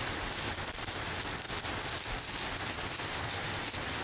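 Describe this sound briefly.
Dry grass crackling and rustling as it is rubbed, fluffed and twisted between the hands into a tinder nest for flint-and-steel firelighting. It is a dense, continuous patter of small crisp crackles.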